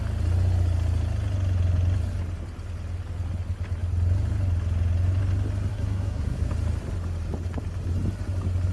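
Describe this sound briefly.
2005 BMW R1200GS's boxer twin engine running steadily under way on a gravel road.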